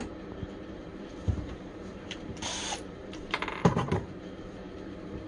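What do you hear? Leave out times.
Objects being handled on a workbench.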